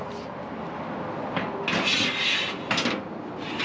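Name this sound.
trailer ramp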